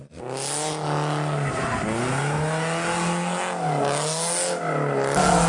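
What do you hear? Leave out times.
Drift car's engine revving hard, its pitch swinging up and down as the throttle is worked through the slides.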